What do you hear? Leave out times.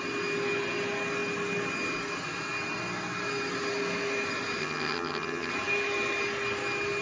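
Old upright carpet-cleaning vacuum running steadily as it is pushed back and forth over carpet. Its motor gives a steady whine with a higher tone above it, swelling a little with the strokes.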